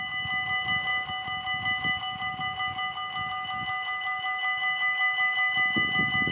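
Level-crossing warning bells ringing in a rapid, even pattern while the barriers lower, signalling an approaching train. A low rumble swells near the end.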